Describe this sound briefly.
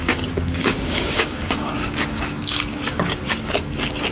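Close-up eating sounds of a KFC Cheezilla Double Down: the breaded Zinger fried chicken fillets crunch sharply at each bite, with chewing in between.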